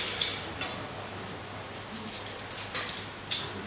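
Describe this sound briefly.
Metal spoon clinking and scraping against a ceramic plate in scattered short taps while food is spooned on, over a steady low room hum.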